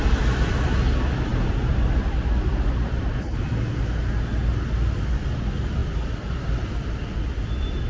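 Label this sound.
street traffic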